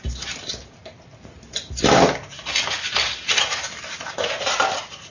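Styrofoam plate pieces being cut with a craft knife and handled, making a run of light scrapes, clicks and rustles. A louder brief foam rustle comes about two seconds in.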